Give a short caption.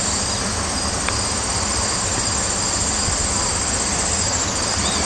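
Crickets chirping steadily in a high-pitched, continuous trill, with a couple of faint clicks.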